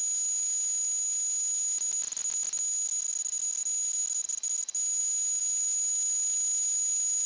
Sound effects > Objects / House appliances
Electromagnetic Field Recording of Thermostat
Electromagnetic field recording of a house thermostat. Electromagnetic Field Capture: Electrovision Telephone Pickup Coil AR71814 Audio Recorder: Zoom H1essential
coil, electric, electrical, electromagnetic, field, field-recording, magnetic, thermostat